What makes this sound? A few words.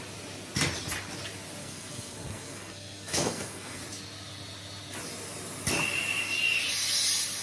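vacuum cleaner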